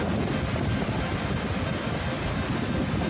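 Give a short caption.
Niagara Falls pouring into the river close by, a steady loud rush of falling water, with wind buffeting the microphone.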